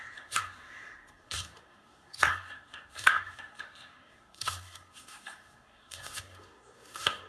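Chef's knife slicing shallots on a wooden cutting board: sharp, uneven knocks of the blade striking the board, about one a second.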